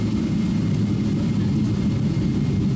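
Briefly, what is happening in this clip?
Boeing 777-300ER's GE90-115B turbofan engines running steadily at taxi power, heard from inside the cabin: an even low rumble with a faint steady high tone over it.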